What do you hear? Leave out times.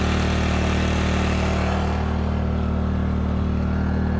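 A loud engine running steadily.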